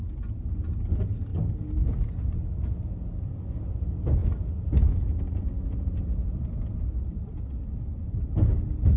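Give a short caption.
Van engine and road rumble inside the cab as it drives off a ferry car deck and up the roadway, building as it gathers speed. A few sharp thumps come from the tyres crossing joints in the ramp and road.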